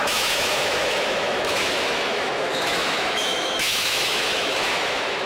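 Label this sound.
pelota ball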